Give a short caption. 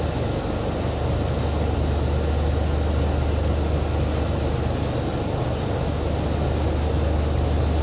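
Drilling rig's engines running with a steady low drone and an even hiss over it.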